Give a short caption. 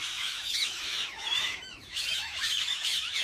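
A flock of Indian ringneck parakeets squawking and screeching continuously, many shrill calls overlapping.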